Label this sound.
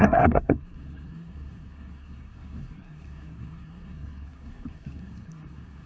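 kayak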